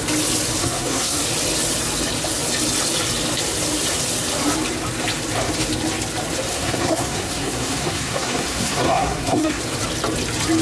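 Kitchen tap water running and splashing onto a black pot in a stainless steel sink as the pot is scrubbed by hand.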